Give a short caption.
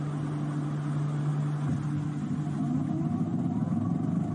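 Aircraft engine drone heard from inside the cockpit during a takeoff from an aircraft carrier: a loud steady low hum.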